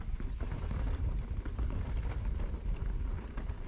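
Mountain bike descending a dirt forest trail at speed: wind rumbling on the microphone, with tyres rolling over dirt and the bike rattling and clicking over bumps.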